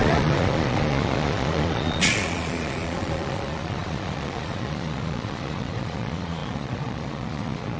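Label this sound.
truck engine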